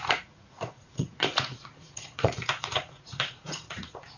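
Lenormand fortune-telling cards being handled on a tabletop: an irregular string of light clicks and taps.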